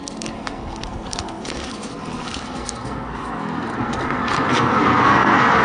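A road vehicle passing close by: its tyre and engine noise swells steadily and is loudest near the end. Small clicks and knocks sound on top.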